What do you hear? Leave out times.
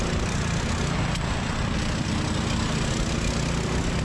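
Kart engine running hard at racing speed, heard onboard, its pitch rising and falling as the driver accelerates and lifts through the corners.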